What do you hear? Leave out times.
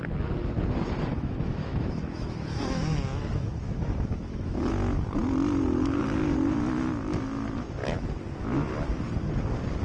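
Motocross dirt bike engine racing, its pitch repeatedly rising under throttle and dropping off as the rider shifts and backs off through corners and jumps.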